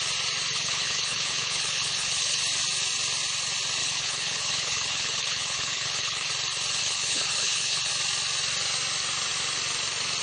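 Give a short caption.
Core drilling machine running steadily, its water-fed core bit cutting down into a concrete block: a continuous, even machine noise.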